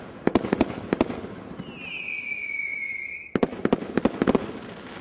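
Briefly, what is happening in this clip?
Brothers Pyrotechnics 'Rip' 50-shot barrage cake firing: rapid volleys of sharp shots and bursts in quick clusters, one after another.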